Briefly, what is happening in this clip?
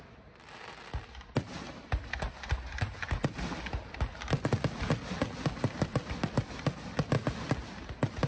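Aerial fireworks shells bursting. A few separate bangs come first.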